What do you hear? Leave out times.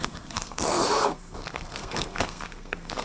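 Handling of an insulated food-delivery bag and a paper takeout bag.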